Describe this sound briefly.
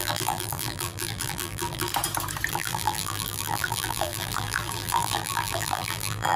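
Wire whisk beating eggs in a ceramic bowl.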